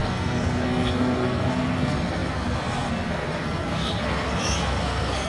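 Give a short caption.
Steady low rumble of distant city traffic.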